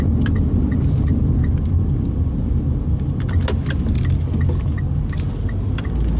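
Road and engine noise inside a moving car's cabin: a steady low rumble, with a light regular ticking about three times a second and a single sharp click a little past halfway.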